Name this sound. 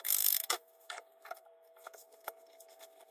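bath bomb press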